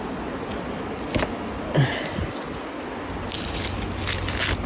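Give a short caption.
Fingers picking and tearing at a tree's stringy bark, giving small crackles and snaps of fibres pulling loose.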